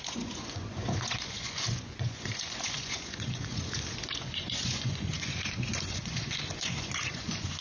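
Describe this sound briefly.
Glitter slime with small gel beads mixed in being squeezed and kneaded by hand.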